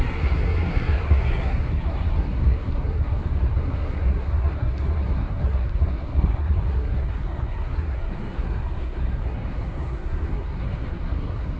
Walk in the park, Traffic noise is very noticeable Park
Kaohsiung City, Taiwan, May 2014